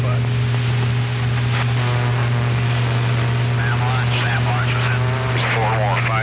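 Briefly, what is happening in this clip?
Wartime B-52 cockpit recording: a loud, steady low hum and hiss from the intercom and radio. Faint, garbled radio voice calls come through it several times, among them a Navy "Red Crown" controller warning of a SAM launch.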